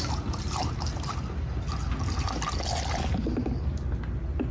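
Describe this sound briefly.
Gasoline being poured into a lawnmower's fuel tank: a faint trickle of liquid, with a few light clicks scattered through it.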